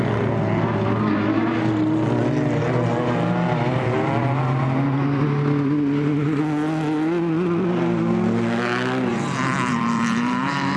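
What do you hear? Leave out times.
Honda Civic Type-R rallycross car's four-cylinder engine revving hard, its pitch climbing and dropping again and again as the driver shifts and lifts through the corners on a dirt track.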